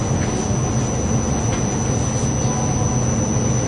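A pause with only steady room tone: a low electrical hum and a thin, steady high-pitched whine, with no other sound.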